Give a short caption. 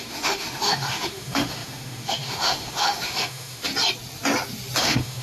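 Metal spoon stirring and scraping a sizzling onion-tomato masala in a black iron pan, with a few sharp clinks of the spoon against the pan.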